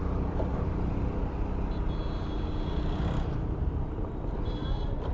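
Road traffic: a steady mix of engine and road noise. Two short high-pitched tones come through, one about two seconds in lasting over a second, and a shorter one near the end.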